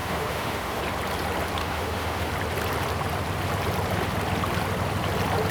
TaoMi River, 桃米里 - In streams
Stream, Bird sounds
Zoom H2n MS+XY
Puli Township, 水上巷